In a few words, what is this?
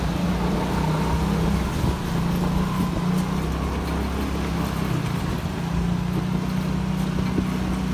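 motorcycle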